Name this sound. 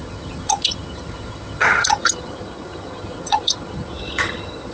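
ticking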